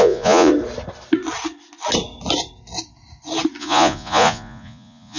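Pencil scratching on drawing paper in a run of short strokes as rings are drawn freehand, with a sharp tick a little after one and a half seconds in.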